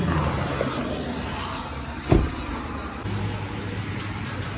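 Road traffic: a motor vehicle engine running steadily, with one sharp knock a little past halfway.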